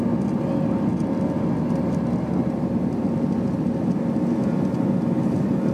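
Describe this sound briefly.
Steady jet engine and airflow noise inside the cabin of an Airbus A320 climbing out after takeoff: an even, unbroken hum with a few held tones running through it.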